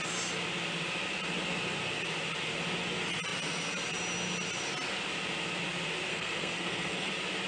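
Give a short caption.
Bench-mounted circular saw (table saw) running steadily while a board held on end is pushed across the blade in repeated passes, cutting the slot of a halved joint.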